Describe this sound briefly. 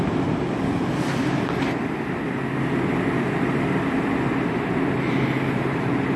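Steady hum of a Metro-North M8 electric commuter train standing at the platform, its onboard equipment running.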